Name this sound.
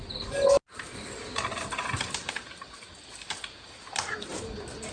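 handling noise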